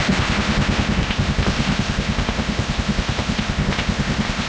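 Steady low hum pulsing about ten times a second, the background noise of an old film soundtrack between lines of narration.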